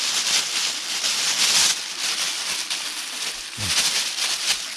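Thin plastic bag crinkling and rustling in irregular bursts as raw pork pieces are shaken out of it into a bowl.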